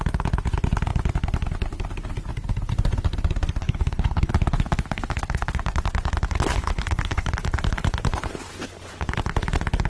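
Very fast, continuous fingertip and nail tapping on a soft black case held right against the microphone, breaking off briefly shortly before the end and then starting again.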